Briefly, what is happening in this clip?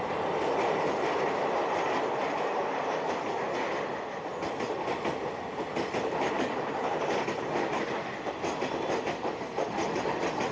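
Express passenger train's coaches running past at speed, wheels clattering steadily over the rail joints.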